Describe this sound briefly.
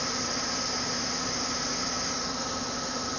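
Daewoo Puma 400 CNC lathe spindle and chuck spinning at about 500 RPM: a steady machine running sound with a constant high whine.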